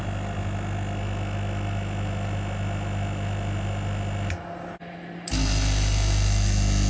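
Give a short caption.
Small airbrush compressors running in turn.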